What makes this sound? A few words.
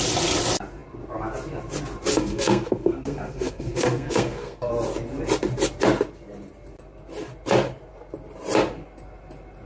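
knife chopping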